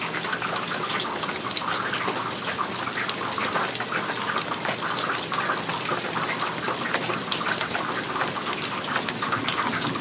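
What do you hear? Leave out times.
Rain falling steadily.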